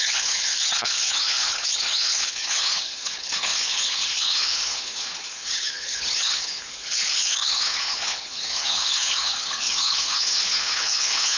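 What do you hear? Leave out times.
Radio-controlled short course truck's electric motor and gears whining at high pitch, the pitch rising and falling over and over as the throttle is worked around the track.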